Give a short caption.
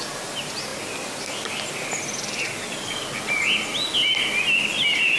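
Forest songbirds singing in repeated bouts of quick, twittering notes over a steady outdoor background hiss.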